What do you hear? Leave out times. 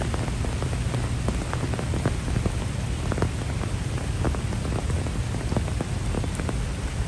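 Steady rain falling on wet paving, puddles and garden foliage, an even hiss with many close drops ticking through it.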